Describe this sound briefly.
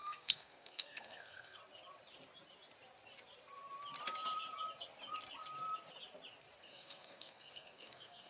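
Giant freshwater prawns being cleaned by hand: irregular sharp clicks and crackles as the head shells are pried off and the shells are snapped and handled. A few short bird calls and a steady high hiss are in the background.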